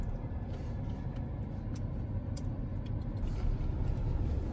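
Steady low rumble of a pickup truck driving on a gravel road, heard from inside the cab, with a few faint light clicks.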